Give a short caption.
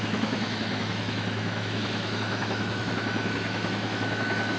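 Twin turboprop engines of a Short C-23 Sherpa running at low power while taxiing: a steady low propeller drone with a thin high turbine whine that fades in and out.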